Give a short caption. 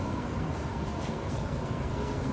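A tram running along street track, heard from inside the car: a steady rumble of wheels on rail with a faint steady whine and a few light clicks.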